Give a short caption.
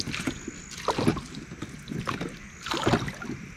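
Irregular knocks and splashes of an inflatable drift boat moving on the water.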